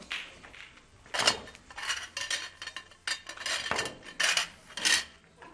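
Pool balls clicking together as they are gathered and pressed into the rack: a string of about a dozen sharp, unevenly spaced clicks, ending a little before the final second.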